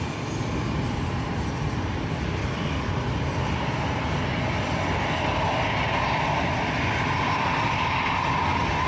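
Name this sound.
jet aircraft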